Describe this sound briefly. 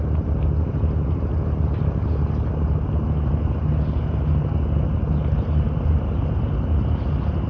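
Steady low drone of a loaded river cargo barge's diesel engine carried across the water, unchanging throughout.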